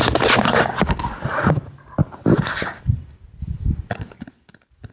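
Handling noise from a phone's microphone rubbing and knocking against cloth as the phone is moved about: a dense rustle for the first second and a half, thinning into scattered bumps and clicks.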